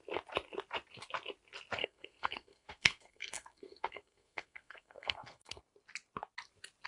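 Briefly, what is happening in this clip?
Chewing and biting of sushi: rapid short clicks in two long bouts, broken by brief pauses between bites.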